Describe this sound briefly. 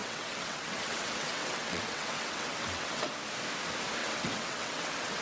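Water rushing and splashing through a turning water wheel.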